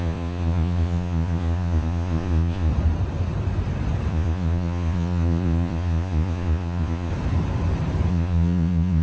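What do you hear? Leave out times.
Steady low rumble of vehicle and traffic noise.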